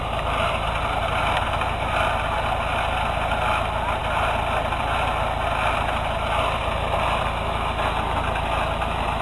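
Off-road Toyota 4x4's engine running steadily under load as it crawls up a steep bank.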